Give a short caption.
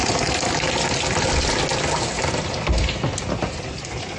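Rainwater pouring down from the house gutters in a heavy downpour, a steady rushing splash.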